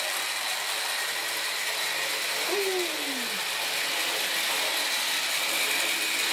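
00 gauge Flying Scotsman model locomotive running on the layout: a steady electric motor whirr with a faint high whine, its wheels running on the track. A short falling tone sounds about two and a half seconds in.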